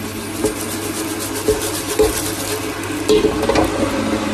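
Half-cooked, seasoned fresh-cut fries being tossed in a pulled-out airfryer basket: light rustling clatter of the potato sticks against the nonstick metal basket, with three louder knocks, over a low steady hum.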